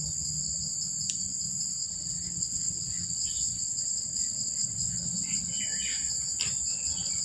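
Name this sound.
insects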